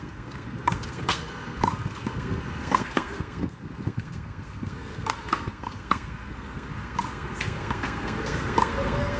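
Hands slapping a small rubber handball and the ball smacking off the concrete wall and court during a one-wall doubles rally: sharp cracks at uneven intervals, about one or two a second.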